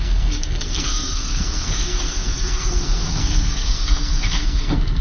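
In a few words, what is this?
bus air brake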